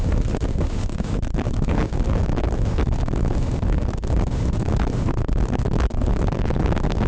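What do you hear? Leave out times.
Speedboat running at speed, its engine and rushing water mixed under heavy, continuous wind buffeting on the microphone.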